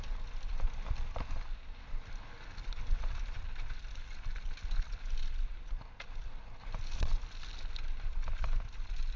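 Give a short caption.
Downhill mountain bike running over a loose gravel and rock trail: a steady rumble of tyres and wind on the handlebar camera, broken by frequent knocks and rattles of the bike over stones and bumps.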